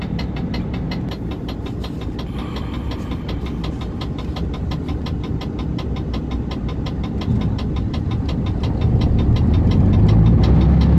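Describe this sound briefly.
Car engine and road noise heard from inside the cabin: the engine runs low and steady while the car waits in traffic.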